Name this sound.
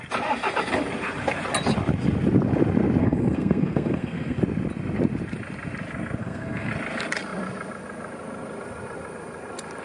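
truck engine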